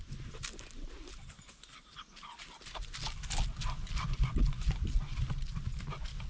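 Mini shar pei trotting on a dirt trail, heard from a GoPro strapped to her back: uneven footfalls and the knocking and rubbing of the harness-mounted camera against her body. It dips quieter for about a second a couple of seconds in, then picks up again more loudly.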